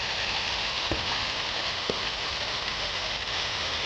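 Crackling fireworks: white crackle stars make a dense, steady crackle like frying. Two dull thumps from other shells come through, about one and two seconds in.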